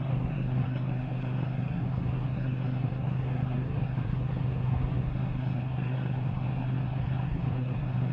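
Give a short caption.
An engine running steadily with an even low drone.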